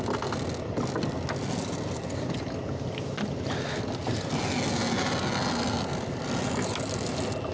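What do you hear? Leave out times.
Gill net being hauled by hand into a small boat: a steady rushing background with scattered sharp knocks and clatters of the net and floats against the hull.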